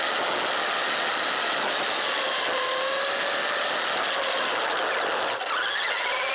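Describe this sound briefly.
LaTrax Teton RC truck's electric motor and drivetrain whining, heard from a camera on the truck, the pitch rising and falling with the throttle over the rush of its tyres on rough asphalt.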